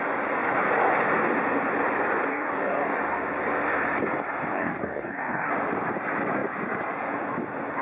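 Jet airliner engines running as the aircraft taxis: a steady, even rush of engine noise.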